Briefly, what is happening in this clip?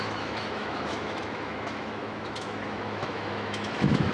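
Terex hydraulic excavator's diesel engine running steadily as its sorting grab works the roof beams.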